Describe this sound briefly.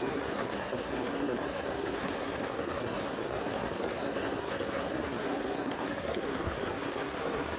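Steady rain falling: an even hiss with scattered drop ticks.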